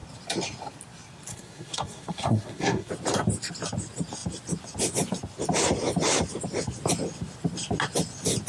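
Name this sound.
hand plane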